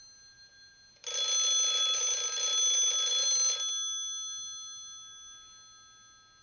Sound effects > Objects / House appliances
Old Phone Ring
Old fashioned phone ringing
ring, phone, telephone, ringing